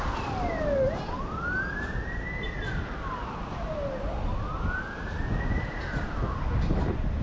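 Emergency vehicle siren in a slow wail, its pitch rising and then falling in long sweeps that repeat about every three seconds. Under it is a steady low rumble of wind on the microphone.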